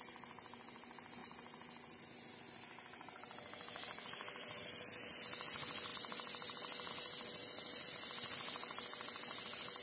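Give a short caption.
CNC leather sewing machine stitching a pattern at speed: a steady high hiss with a faint hum underneath.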